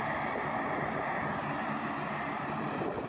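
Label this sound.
turboprop aircraft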